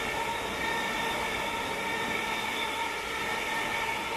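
Electric multiple-unit passenger train running past at speed: a steady rush of wheels on rail with a high-pitched whine of several steady tones over it.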